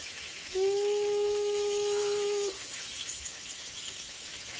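Hot oil sizzling in a frying pan as battered chicken fried steaks are lifted out. About a second in, a steady held tone sounds over it for about two seconds and then cuts off.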